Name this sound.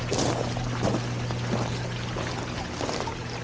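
footsteps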